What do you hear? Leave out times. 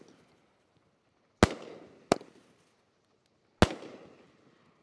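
A 25-shot 500-gram consumer firework cake.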